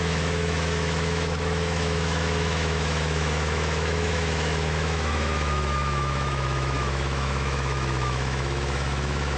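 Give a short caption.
HMT 6522 tractor's diesel engine being driven hard.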